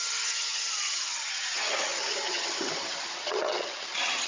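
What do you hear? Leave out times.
Angle grinder with a sanding disc grinding the edge of a steel saw-blade blank clamped in a vise.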